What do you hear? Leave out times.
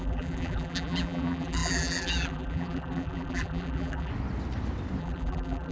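Waterbirds calling at the shore: a mixed group of Canada geese, mallards and gulls.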